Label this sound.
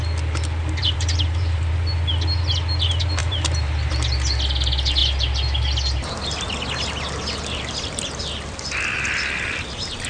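bird bathing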